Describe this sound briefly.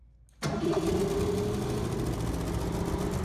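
Grimmer Schmidt 125 CFM skid air compressor's Ford gasoline engine.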